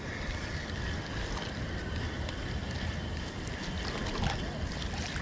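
Wind rumbling steadily on the microphone, with a few faint light clicks and ticks scattered through it.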